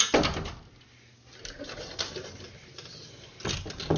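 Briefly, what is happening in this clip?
A door being handled at close range: a string of knocks and clunks with rustling in between.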